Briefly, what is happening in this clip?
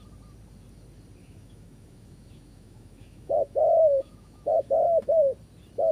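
Spotted dove cooing.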